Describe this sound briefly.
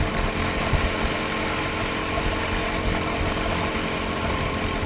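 Racing kart engine running at speed on a dirt track, its pitch holding steady.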